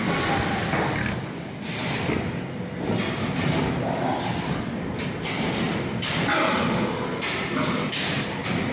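Busy sow-barn din: many pigs calling over knocks and rattles of steel feeding stalls, loud and continuous with irregular sharp squeals and clatters.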